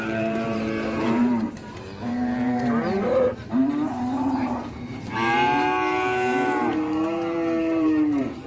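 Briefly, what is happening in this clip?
Several cattle mooing, long calls that rise and fall in pitch, following and overlapping one another almost without pause.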